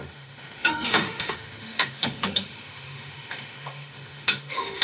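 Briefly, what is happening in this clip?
Metal spoon scraping and knocking against a pressure cooker pot and a kadhai as pressure-cooked beef is scooped into frying tomato masala, over a steady sizzle of hot oil.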